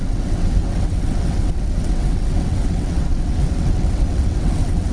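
Steady low rumble of a Northstar commuter train heard from inside the passenger car as it rolls slowly out of a station.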